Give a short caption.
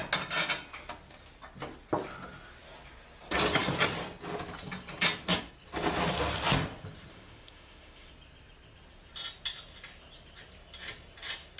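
Metal clinks, taps and rattles of a wrench and carriage bolts as wooden handles are bolted onto a wheelbarrow tray. They come in irregular clusters.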